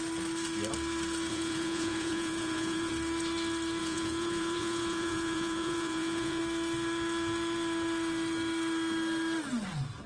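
Hamilton Beach 80393 electric blade coffee grinder grinding a batch of coffee beans, its motor running loud and steady at one pitch. Near the end it switches itself off and winds down with a falling pitch: the grinder's automatic shutoff at the end of the grind cycle.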